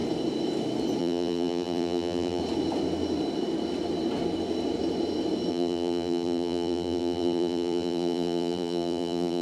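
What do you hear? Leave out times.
Steady whirring of a funicular's steel haul cable running over the pulleys between the rails.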